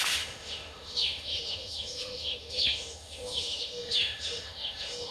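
Birds chirping repeatedly in short high notes, with a faint steady hum underneath. A brief rush of noise sounds right at the start.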